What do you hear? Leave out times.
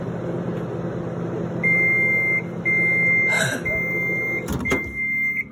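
Microwave oven running with a steady hum.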